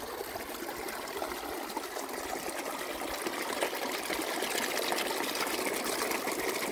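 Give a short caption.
Running water trickling and splashing.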